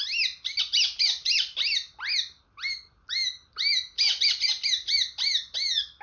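A mimicry artist imitating a parrot with his voice. Quick runs of high squawks that rise and fall in pitch, a few each second, with brief pauses between runs.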